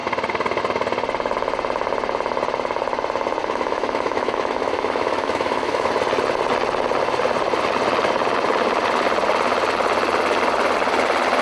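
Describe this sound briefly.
Helicopter flying in to land.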